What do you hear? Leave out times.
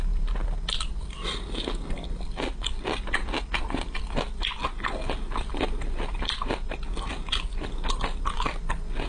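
Close-miked crunching and chewing of chili-seasoned lotus root slices bitten off a skewer: a dense, irregular run of crisp crunches.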